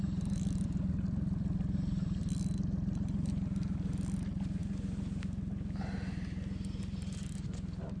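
Boat engine running steadily, a constant low hum.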